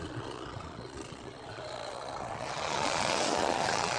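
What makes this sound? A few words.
motorized tow engine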